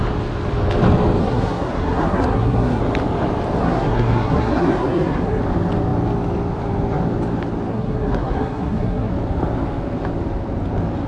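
A motorboat's engine running steadily past the kayak, a steady pitched hum heard over wind and water noise, with a few faint clicks.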